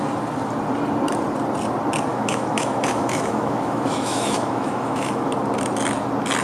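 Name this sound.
scraping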